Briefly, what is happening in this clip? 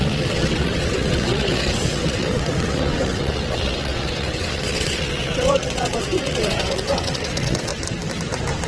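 Snowmobile engines running in the pits, steady throughout, with a crowd's indistinct talking mixed in.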